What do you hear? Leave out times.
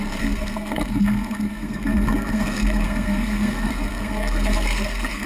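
Water rushing and splashing along the hull of a small Sabot sailing dinghy driving through choppy waves, a steady uneven wash with wind rumbling on the microphone.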